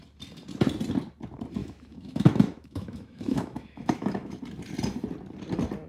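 Monster Jam toy monster trucks clattering and knocking against each other as a hand rummages through a drawer full of them, in repeated bursts of rattling.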